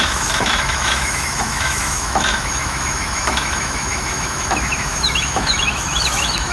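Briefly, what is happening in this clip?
Evening outdoor ambience: a steady high insect drone with short bird chirps, over a low steady rumble.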